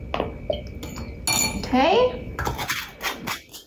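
A spoon clinking against a bowl while sauce ingredients are measured in: a few light taps, a sharper knock about one and a half seconds in, then a quick run of light clinks near the end.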